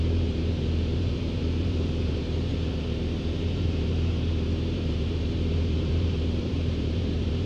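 Van's RV light airplane's piston engine and propeller droning steadily at formation cruise, heard from inside the cockpit, with a strong low hum and airflow hiss over it.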